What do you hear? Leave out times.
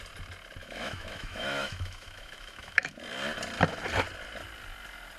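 Off-road dirt bike engine running as it is ridden over rough trail, revs rising and falling, with repeated clatter and knocks from the bike jolting over the ground.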